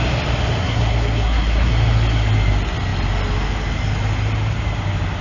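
Street traffic rumble: a city bus pulling away into the distance and a car coming up the street, heard as a steady low rumble.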